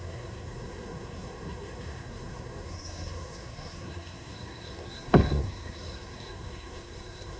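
An exterior house door shutting once with a single sharp bang, about five and a half seconds in, over a steady low outdoor hum.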